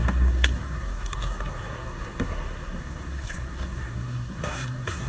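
Close-up chewing of food, with scattered small clicks and crunchy mouth sounds.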